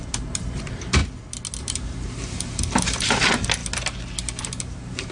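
Logitech G903 gaming mouse buttons clicking over and over in quick, irregular succession, with one louder click about half a second in. These are newly fitted Omron Japan D2F-F-3-7 micro switches, put in to cure a double-click and drag-release fault. A short rustling noise comes about two and a half seconds in.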